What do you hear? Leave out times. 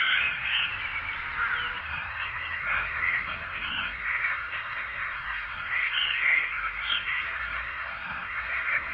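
A busy chorus of birds calling, many short quick chirps and squawks overlapping with hardly a pause.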